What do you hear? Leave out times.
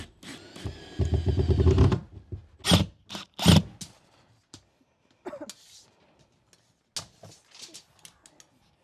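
Power drill driving drywall screws.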